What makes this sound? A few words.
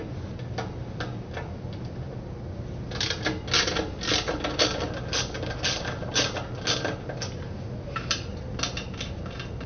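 ratchet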